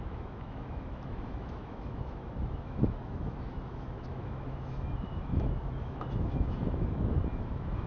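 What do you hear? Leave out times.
Steady low rumble of wind and distant city traffic on an action camera's microphone high up in the open.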